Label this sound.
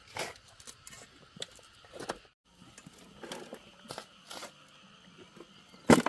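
knocking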